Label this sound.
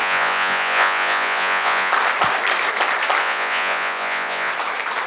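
audience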